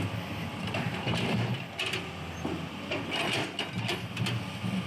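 Komatsu hydraulic excavator's diesel engine running with a steady hum, with irregular knocks and scrapes over it.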